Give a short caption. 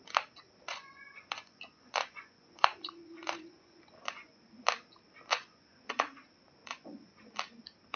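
Uncooked Daawat Pulav basmati rice being chewed close to the microphone.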